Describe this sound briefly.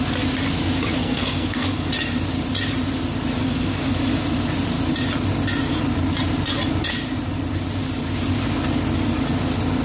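Cucumber and egg sizzling in a hot stainless steel wok, with a metal spatula scraping and knocking against the pan again and again as it stirs. Under it runs a steady low hum from the kitchen exhaust fan.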